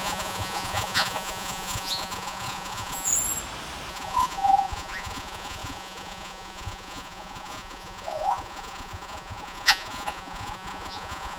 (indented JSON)
{
  "title": "Roskildevej, Frederiksberg, Denmark - Zoo birds and cars",
  "date": "2017-03-17 15:55:00",
  "description": "Diverse exotic bird songs recorded from outside the zoo. Passing cars behind the recorder.\nDivers chants d’oiseaux exotiques, capturé de l’extérieur du zoo. Bruit de trafic (rue frequenté, dérrière l’enregistreur)",
  "latitude": "55.67",
  "longitude": "12.52",
  "altitude": "22",
  "timezone": "GMT+1"
}